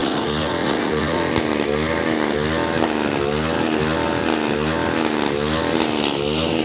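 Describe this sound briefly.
Motorcycle engine revved over and over.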